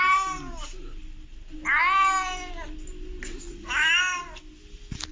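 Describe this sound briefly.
Female calico cat in heat giving drawn-out mating calls.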